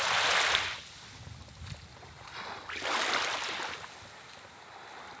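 Small waves washing up onto a sandy beach in shallow water: two soft swells of wash, each about a second long and about three seconds apart, over a low wind rumble.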